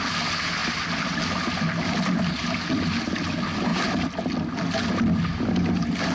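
Wind buffeting the microphone over water rushing and splashing against the hulls of a Hobie 16 catamaran sailing through choppy waves.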